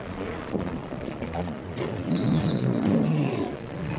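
Yamaha personal watercraft engine running low, then revving up and back down for about a second and a half, starting about two seconds in, as the craft is driven up out of the water onto a plastic drive-on dock, then settling back to a steady run.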